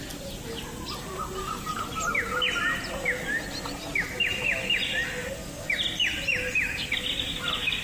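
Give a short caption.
Birds calling.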